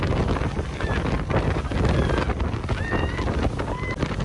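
A speedboat's 100 hp outboard motor runs at speed under wind buffeting the microphone and the rush of the wake. Over it come several short, high-pitched shrieks from people out on the water.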